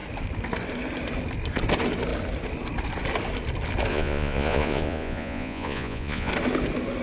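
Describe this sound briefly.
Propain Tyee enduro mountain bike descending a dry, dusty dirt trail at speed: tyres rolling and scrabbling over the parched surface, with frequent sharp knocks and rattles from the bike over bumps and a steady rushing noise.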